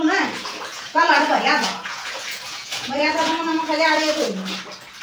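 Clothes being washed by hand in a tub of water: wet fabric sloshing and splashing as it is kneaded and squeezed. A woman talks over it in several short stretches, and the water noise alone fills the pause near the end.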